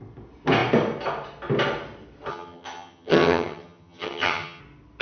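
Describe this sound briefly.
Hand tool trimming the edge of a cured fiberglass trunk lid.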